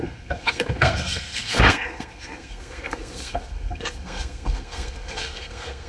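New rubber windshield seal being pressed and worked into place by hand against the glass, giving scratchy rubbing and small ticks, with one sharp knock about one and a half seconds in.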